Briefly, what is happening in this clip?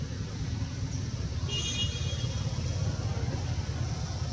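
Steady low outdoor rumble like distant traffic.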